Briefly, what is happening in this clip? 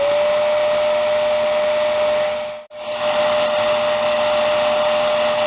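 Shop vacuum running steadily, a whine over rushing air, as its hose sucks old headliner insulation and debris off the inside of a car's bare steel roof.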